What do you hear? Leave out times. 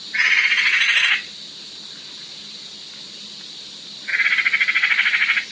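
Black magpie (Platysmurus leucopterus) calling.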